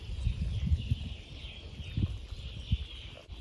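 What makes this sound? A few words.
birds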